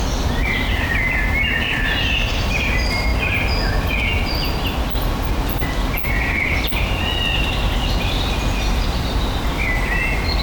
Berlin, Königsheide, Teich - city forest evening ambience
Berlin, Königsheide, city forest, favourite place in reach, just a few quiet moments, as quiet as the distant city allows... nothing special happens.
(SD702, MKH8020)